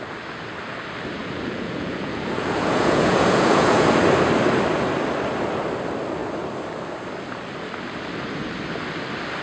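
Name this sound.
ocean waves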